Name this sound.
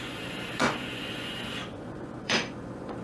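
vape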